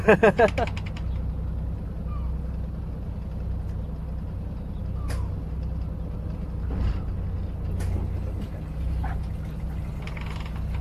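A sailing yacht's engine running steadily at low revs while the boat manoeuvres slowly, a constant low hum.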